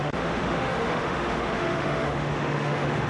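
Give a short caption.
John Deere S780 combine's engine running steadily at a loud, even pitch, with a steady hum under the noise. It is heard inside a large metal shed.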